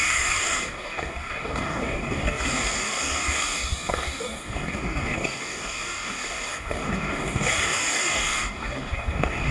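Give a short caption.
Scuba diver breathing through a regulator underwater.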